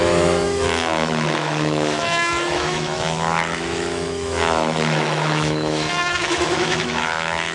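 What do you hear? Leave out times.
XLpower Nimbus 550 electric RC helicopter flying 3D aerobatics: the spinning rotor blades and motor make a buzzing tone whose pitch keeps rising and falling as the heli flips, swoops and passes.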